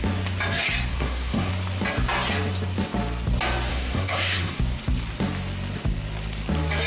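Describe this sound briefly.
Beaten eggs and diced potato, bacon and chorizo sizzling on a hot Blackstone steel flat-top griddle, with metal spatulas scraping and tossing the mixture on the griddle surface in irregular strokes.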